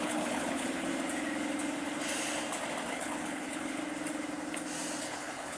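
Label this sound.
diesel locomotive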